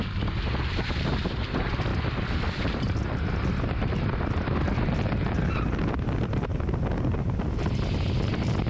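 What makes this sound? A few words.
car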